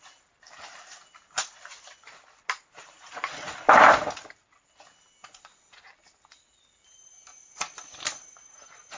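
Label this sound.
wooden poles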